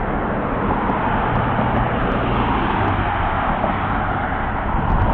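Road traffic: cars driving past on a multi-lane road, a steady rush of tyres and engines that swells slightly near the end.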